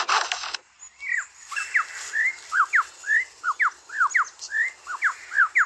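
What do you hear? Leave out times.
Superb lyrebird mimicking a camera's motor drive.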